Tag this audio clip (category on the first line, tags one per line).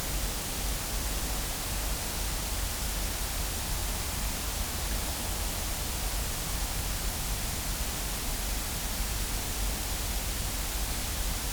Soundscapes > Nature
phenological-recording
raspberry-pi
weather-data
soundscape
natural-soundscape
modified-soundscape
Dendrophone
alice-holt-forest
field-recording
sound-installation
data-to-sound
nature
artistic-intervention